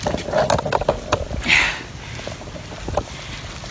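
Close knocks and rustling on the phone camera as a playful dog pushes its face against it, the sharpest knock coming under a second in. A short breathy hiss follows about two seconds in, then only faint outdoor background.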